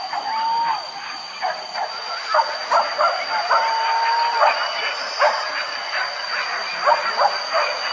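A pack of leashed hunting dogs yapping and yelping excitedly in quick, irregular cries, with two longer held high notes among them: a short one about half a second in and a longer one near the middle.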